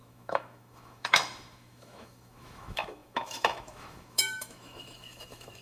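About five sharp clinks and knocks of kitchenware, ceramic ramekins and a metal whisk against a wooden board and a glass mixing bowl; the last clink, about four seconds in, rings like struck glass. Near the end come soft sounds of a wire whisk starting to mix egg yolks and sugar in the glass bowl.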